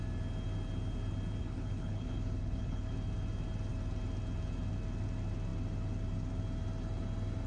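Helicopter in flight heard from inside the cabin: the rotor and engine make a loud, steady low drone, with a few steady high whining tones over it.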